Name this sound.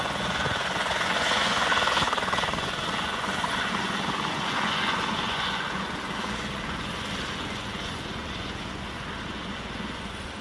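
helicopter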